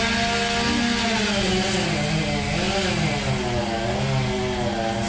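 Pole chainsaw's small engine starting up and running, its speed rising and falling unevenly.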